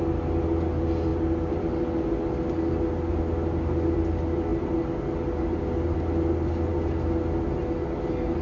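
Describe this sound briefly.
Cabin noise of a Boeing 737-800 in flight: the steady drone of its CFM56 turbofan engines and airflow.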